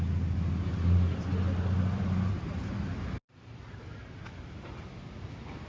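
A motor vehicle engine running close by, a steady low hum over street noise. The sound cuts off abruptly a little past the middle, leaving a fainter steady hum.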